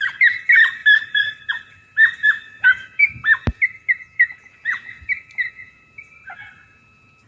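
Podenco hound giving tongue on a hare: a quick run of short, high-pitched yelps, several a second, growing fainter until they stop about six and a half seconds in. A single sharp click sounds near the middle.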